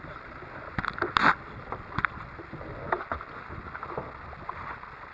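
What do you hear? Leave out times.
Handling noise from a phone camera being moved around against clothing, with several sharp knocks.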